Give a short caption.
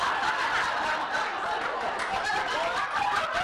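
Theatre audience laughing together, loud and sustained.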